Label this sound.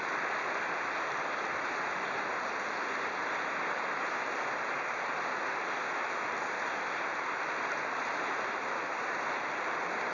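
applause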